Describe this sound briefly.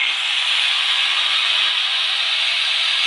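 Handheld angle grinder cutting a quartz countertop slab.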